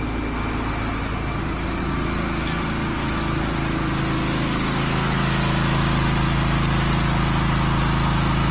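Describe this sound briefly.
Small gas engine driving a spray-tender transfer pump, running steadily while liquid is pumped through the flow meter at about 16 gallons a minute.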